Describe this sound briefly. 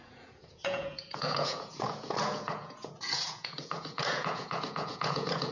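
Wooden rolling pin rolled quickly back and forth over a round of dough on a wooden rolling board: a fast run of rolling strokes with light clicks and knocks.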